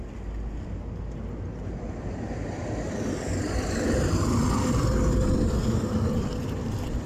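A garbage truck drives past close by. Its engine and tyre noise swells to a peak about four and a half seconds in, then fades as it moves away.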